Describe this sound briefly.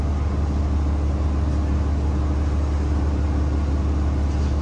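Cummins ISL9 diesel engine of a New Flyer Xcelsior XDE60 hybrid articulated bus idling while the bus stands still, heard from inside the cabin: a steady, even low drone with a few faint higher tones over it.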